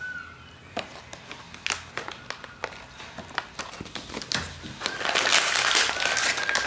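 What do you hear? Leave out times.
Scattered sharp clicks and taps on a wooden floor as cats move about and go after dropped cat treats.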